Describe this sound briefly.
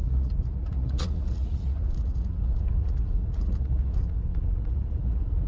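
A car on the move: a steady low rumble of engine and road.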